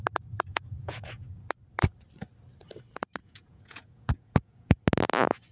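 Handling noise from the phone that is recording: irregular sharp clicks and taps of fingers on the phone near its microphone, then a longer scraping rub about four and a half seconds in. A low hum underneath stops about one and a half seconds in.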